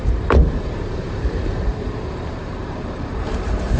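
A car's rear door is shut once about half a second in, a single sharp thud. Low rumbling handling and wind noise follows.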